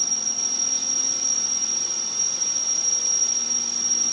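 Car driving, heard from inside the cabin: steady engine hum and road noise, with a steady high-pitched whine over it.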